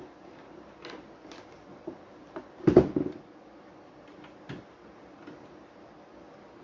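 Screwdriver working the screw terminals of a car amplifier: scattered small clicks and scrapes, with a louder clatter of knocks about three seconds in.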